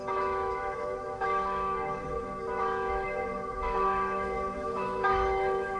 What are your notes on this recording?
Just as we arrived in our place at Antibes, all the bells in the locale started to ring. It was just after four, a Saturday afternoon. I was unpacking my stuff, and Mark's boys were doing the same downstairs. I set up the EDIROL R-09 beside an open window, so as to capture a little snippet of the lovely bells. You can just about hear us talking in the background, my suitcase zip, and the swifts (or perhaps swallows, I'm not sure?) circling in the air after the bells have stopped ringing and the sound has completely died away.